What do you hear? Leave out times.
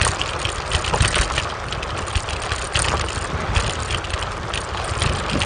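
Wind rushing over the microphone and tyre rumble from a bicycle ridden at speed on a concrete road, with frequent small rattles and knocks.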